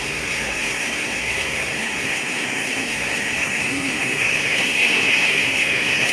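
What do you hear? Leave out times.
A long string of N-gauge model coal hopper cars rolling past on the track.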